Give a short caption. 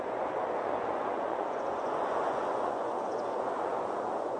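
A steady rushing noise with no distinct tone.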